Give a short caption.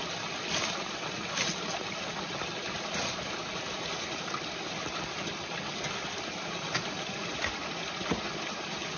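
Machete chopping through weeds and grass.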